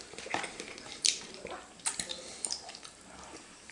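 Close-miked mouth sounds of a man eating noodles in soup: chewing and slurping mee celup, with a few short irregular wet clicks and smacks.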